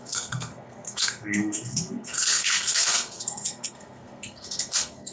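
Wrapper of an Upper Deck hockey card pack crinkling and tearing as it is ripped open by hand, in short bursts that are loudest about halfway through. A single sharp click near the end.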